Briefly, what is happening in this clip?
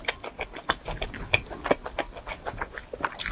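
Close-miked chewing of pizza: crisp crust crunching and wet mouth sounds, a dense run of small irregular clicks and crackles.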